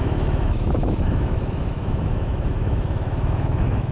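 Steady low rumble of road vehicle noise, with wind buffeting the microphone.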